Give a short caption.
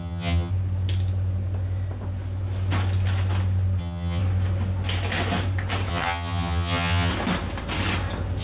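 Packaging being handled during an unboxing: irregular clicks, taps and scrapes of cardboard and stiff foam packing, over a steady low hum.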